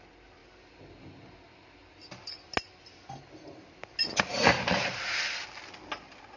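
Dry rice grains rattling and pouring in a steel tumbler as it is scooped full, after a few sharp clinks of the metal cup. The rush of grains is the loudest part, lasting about a second and a half past the middle.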